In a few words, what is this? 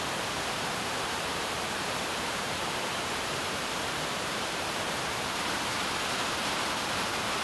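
stream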